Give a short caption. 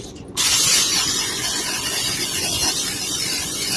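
Butter-flavored cooking spray sprayed over raw chicken wings.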